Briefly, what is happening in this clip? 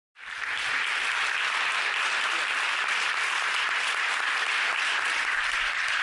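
Audience applauding.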